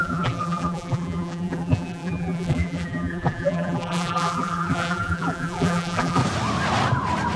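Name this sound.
police siren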